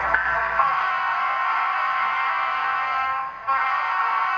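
The horn sound of an HO-scale Athearn SD60E model locomotive's DCC sound decoder, played through the model's onboard speaker. It gives two long chord blasts: the first starts about a second in, and the second follows a short break about three and a half seconds in.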